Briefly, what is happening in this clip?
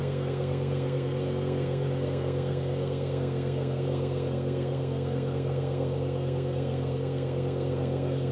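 BMW M6's V10 engine with a Dinan exhaust idling after a cold start, heard from behind the quad tailpipes.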